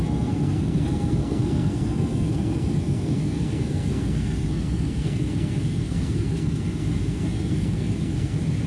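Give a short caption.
Cabin noise inside a Boeing 777-200ER shortly after takeoff: the steady low rumble of the engines and rushing air, with a faint steady whine above it.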